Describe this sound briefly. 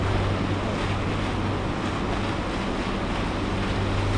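Ferry under way: a steady low engine hum under a rushing haze of wind on the microphone and water washing along the hull.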